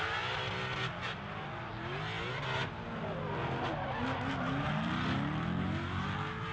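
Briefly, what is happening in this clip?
Drift cars sliding sideways in tandem, their engines revving up and down over and over while the tyres squeal without a break.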